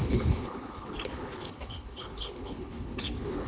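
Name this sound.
paintbrush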